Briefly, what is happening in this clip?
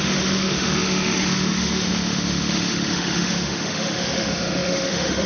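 An engine running steadily with a low hum.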